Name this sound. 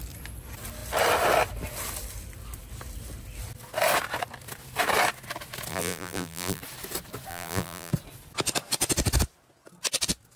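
floral foam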